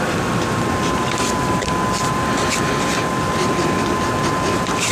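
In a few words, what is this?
pen writing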